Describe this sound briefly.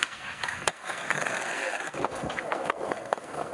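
Skateboard wheels rolling on concrete.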